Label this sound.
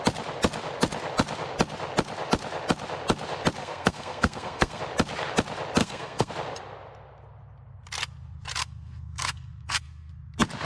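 rifle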